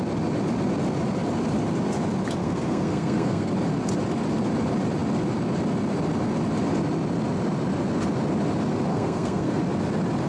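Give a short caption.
Airbus A350-900 cabin noise in flight at a window seat: a steady roar of airflow and Rolls-Royce Trent XWB engines.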